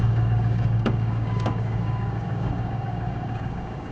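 Pickup truck engine idling with a steady low hum. Two sharp clicks come about a second in and half a second later.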